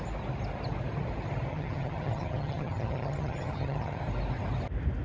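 Steady rushing outdoor noise with a low, uneven rumble underneath.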